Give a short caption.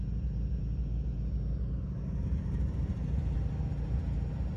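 Slow-moving freight train rolling past: a steady low rumble.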